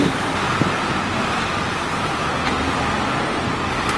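Steady hum of road traffic, with no distinct events.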